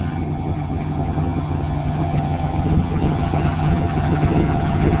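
Off-road truck engine rumbling under load while crawling over rocks, steadily getting louder.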